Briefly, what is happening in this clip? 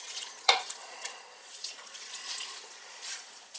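Kitchen handling noise as chopped vegetables go into a big cooking pot.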